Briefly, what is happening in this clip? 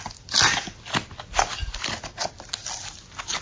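Soft clay and sticky slime being handled by hand: a run of small crackles and sticky tearing clicks as clay is pulled from a plastic mold and pressed into a tray of slime.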